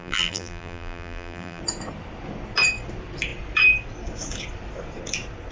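Cutlery clinking against ceramic tableware: several light taps, two of them ringing briefly about two and a half and three and a half seconds in.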